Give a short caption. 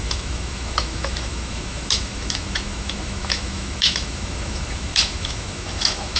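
LEGO plastic bricks and parts being handled and snapped together by hand: irregular small sharp clicks, a few louder than the rest.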